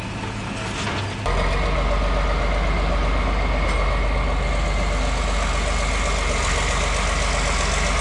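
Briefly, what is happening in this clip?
Farm tractor engine running steadily, driving a Trioliet vertical feed mixer wagon as it mixes and unloads a batch of cattle feed.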